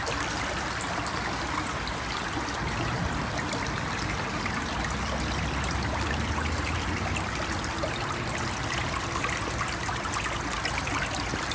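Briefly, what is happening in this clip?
Shallow stream water trickling over flat rock ledges in a creek bed: a soft, steady water sound.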